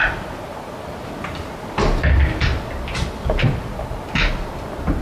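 Scattered light clicks and knocks of objects being handled: two sharp clicks at the start, then after a quiet second an irregular run of knocks and clacks, some with a dull thud underneath.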